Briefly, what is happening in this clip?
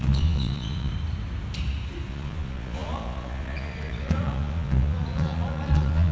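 Basketball being dribbled and bounced on a wooden sports-hall floor during a game, with sneakers squeaking and players calling out.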